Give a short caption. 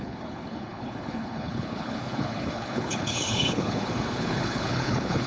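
Highway traffic.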